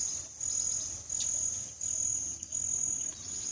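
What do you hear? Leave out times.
Insects trilling in a steady high-pitched chorus that pulses in a regular rhythm, with scattered short bird calls.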